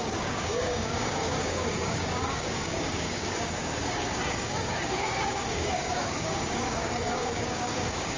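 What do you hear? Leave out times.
Steady hiss and hum of a busy garment-factory sewing floor, with indistinct voices chattering in the background.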